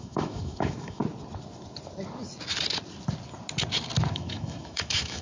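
A string of short, uneven thuds and scuffs, typical of footsteps on a dirt path and grass heard through a handheld phone's microphone, with a brief rustle about two and a half seconds in.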